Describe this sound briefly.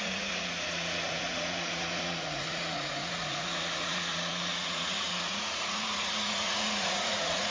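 Turbocharged International Harvester hot stock pulling tractor's diesel engine at full throttle, hauling a weight-transfer sled.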